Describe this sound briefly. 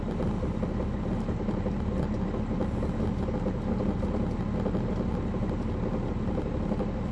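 On-board sound of a 2007 MCI D4500CL coach's Caterpillar C13 ACERT diesel engine running steadily.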